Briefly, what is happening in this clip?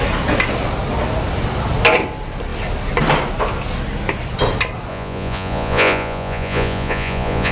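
Metal wok spatula clanking and scraping against a large iron wok while stir-frying noodles: irregular sharp ringing strikes.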